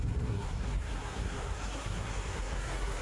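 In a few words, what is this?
wind, car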